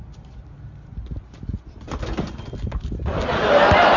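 A few scattered dull thumps and knocks, then laughter rising loudly about three seconds in.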